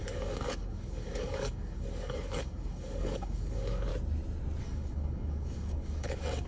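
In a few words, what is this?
hairbrush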